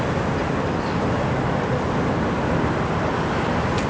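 Steady outdoor background noise, an even rushing hiss with no distinct events.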